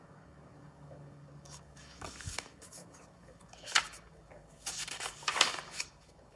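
Pages of a picture book being handled and turned: scattered soft paper rustles and taps, with a sharp tap about four seconds in and a cluster of rustles a second later.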